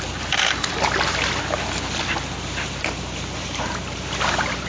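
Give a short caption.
Water lapping and sloshing against a small boat's hull, with a few sharp knocks and clicks, over a steady low hum.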